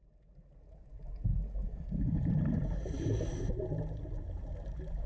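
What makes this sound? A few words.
ambient sound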